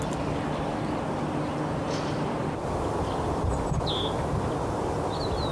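Male pine grosbeak giving short, faint whistled calls, once about four seconds in and again a second and a half later, over a steady background hiss. Near the end there is a quick cluster of sharp clicks.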